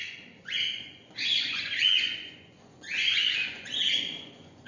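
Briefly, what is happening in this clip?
Several cockatiels calling and chirping together in loud, overlapping bursts with only brief pauses.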